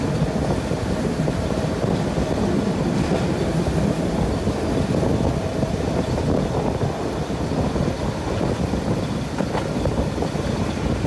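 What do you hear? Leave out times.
Fiat M4 diesel railcar running steadily along the track: a continuous rumble of wheels and engine, with a few faint clicks, heard from beside an open side window.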